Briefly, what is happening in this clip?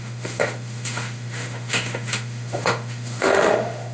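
Spring door stopper twanging again and again as a puppy swats and bites it. There are about half a dozen long, fading twangs and many short clicks and taps between them.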